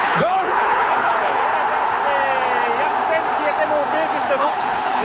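Football stadium crowd cheering and shouting at a goal, swelling as the ball goes in, with single voices and a few shrill calls standing out.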